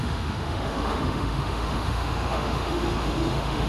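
Engine of a SCAG V-Ride II stand-on commercial mower running steadily while it pushes a BOSS V-plow through light snow, growing a little louder as it comes closer.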